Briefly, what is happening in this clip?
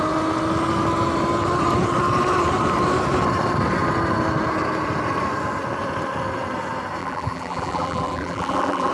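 Sur-Ron electric dirt bike's motor and drivetrain whining, several tones rising and falling together as it speeds up and slows down, over a steady rough noise.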